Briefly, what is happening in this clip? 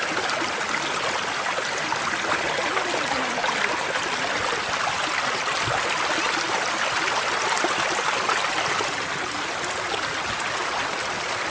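Kościeliski Potok, a Tatra mountain stream, rushing and splashing over boulders.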